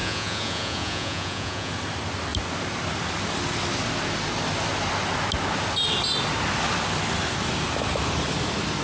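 Steady road traffic noise from a busy street, with two sharp clicks about two and five seconds in.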